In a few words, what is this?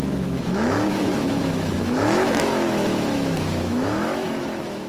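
car engine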